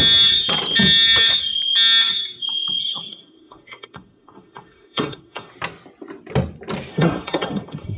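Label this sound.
fire alarm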